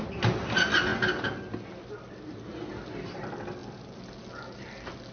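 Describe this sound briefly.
An oven door being opened and a heavy pot lifted off the metal oven rack.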